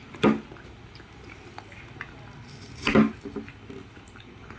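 A child eating ice cream with a plastic spoon, with spoon and mouth sounds. Two short, louder sounds come about half a second in and again around three seconds in, with faint clicks between them.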